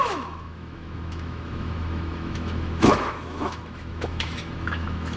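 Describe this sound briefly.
Steady low hum in the shop, with a few sharp clinks and knocks of metal parts and hand tools being handled at the brake job.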